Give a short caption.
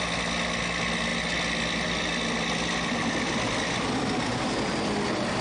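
Snowcat diesel engines.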